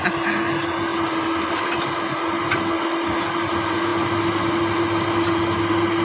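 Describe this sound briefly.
Diesel engines of heavy hydraulic excavators running steadily at close range, a constant high whine over the engine drone.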